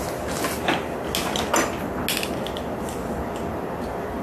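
A few light clicks and taps of small objects being handled, the last about two seconds in, then quiet room tone.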